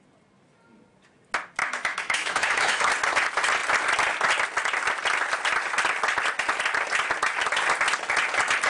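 A short hush, then an audience suddenly breaks into loud, steady applause about a second in.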